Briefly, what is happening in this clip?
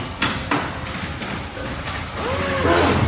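Small-factory workshop sounds over a low machine hum.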